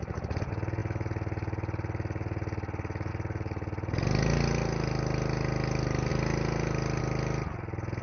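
A 3 hp petrol water pump engine starting cold on choke: it sputters and catches within about a second, then runs steadily while warming up. About halfway through it runs louder for some three seconds, then settles back to a steady run.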